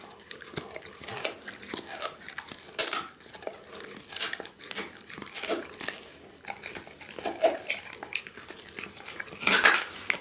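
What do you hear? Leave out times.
Pit bull chewing and gnawing a strip of raw meat held close to the microphone: irregular clicks of teeth and smacks of the jaws, with no steady rhythm.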